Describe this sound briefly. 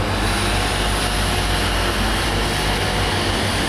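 Mobile crane's diesel engine running steadily under a broad hiss.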